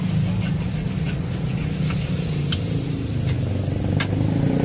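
Kwetiau noodles stir-fried in a metal wok: a steady low roar, with a few sharp clinks of the metal spatula striking and scraping the wok. A motor-like drone rises in pitch near the end.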